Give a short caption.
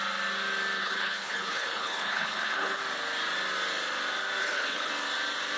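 Giant trimming circular saw with electric motors, running under load as its blades cut the outer slabs off an oversized log. It makes a loud, steady cutting noise over a humming drone that wavers in pitch as the blades bite into the wood.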